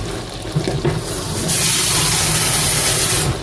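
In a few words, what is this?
water tap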